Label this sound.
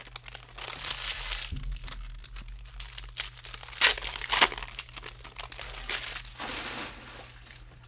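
foil wrapper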